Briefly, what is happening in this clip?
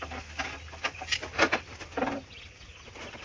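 Scattered light clicks and taps of cooking utensils and food being handled at a flat-top griddle, as slices of Spam are cut and laid out on it.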